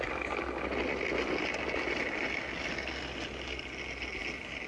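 Motorized toy train whirring steadily as it runs along plastic track, gradually fading as it moves away.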